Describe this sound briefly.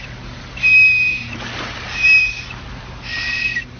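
A life jacket's plastic safety whistle blown in five short blasts, each a steady high-pitched tone.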